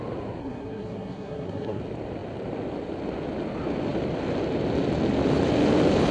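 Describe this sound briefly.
Motorbike riding along a winding road, heard from an action camera on the bike.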